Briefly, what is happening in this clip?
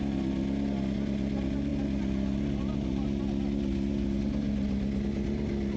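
Sport motorcycle engine idling steadily.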